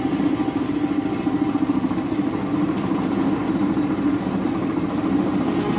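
Chinook tandem-rotor helicopter in flight: steady, continuous rotor and turbine engine noise.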